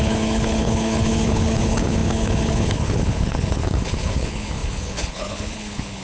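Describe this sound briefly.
VW Funcup race car engine heard from on board, held at a steady high pitch under load with road and wind rumble underneath.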